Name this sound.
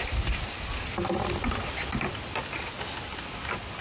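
plastic basket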